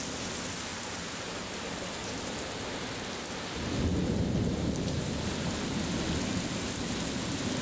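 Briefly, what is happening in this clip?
Heavy thunderstorm rain pouring steadily.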